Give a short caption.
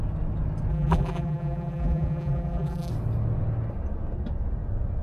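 Volvo FH truck's diesel engine running as it drives, a steady low drone with road noise, its pitch rising and easing with the load.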